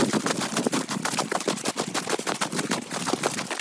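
Footsteps crunching through snow, a fast run of crackling crunches.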